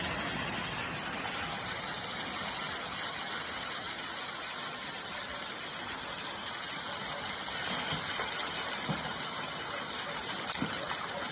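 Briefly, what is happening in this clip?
A concrete road bridge collapsing into a flooded river.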